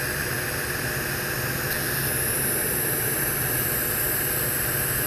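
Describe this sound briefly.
TIG welding arc at about 90 amps tacking a Monel 400 pipe joint.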